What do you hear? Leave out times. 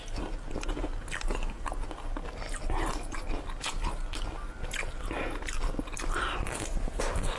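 Close-miked biting and crunching through the hard white chocolate coating of ice cream bars, with chewing between bites: many sharp cracks and crunches throughout.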